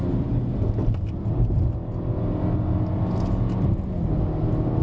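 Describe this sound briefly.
BMW F30 330i's turbocharged four-cylinder engine, heard from inside the cabin while being driven hard uphill. Its note rises and falls again and again as it accelerates and changes gear, over steady road rumble.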